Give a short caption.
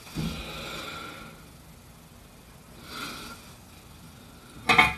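Small clicks and knocks of circuit boards and tools being handled and set down on a workbench, in irregular bursts, with two soft hissing sounds between them.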